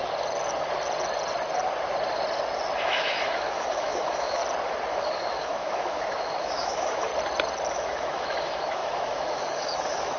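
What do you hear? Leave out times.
Steady outdoor bush ambience of calling insects and frogs.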